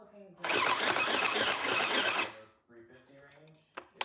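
Small plastic sewing machine running in one burst of about two seconds, a rapid run of ticks, starting just under a second in and stopping abruptly.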